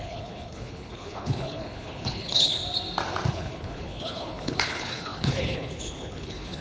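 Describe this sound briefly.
A basketball bouncing on a gym court floor in irregular thuds as players dribble and pass, with players' voices calling out in the hall.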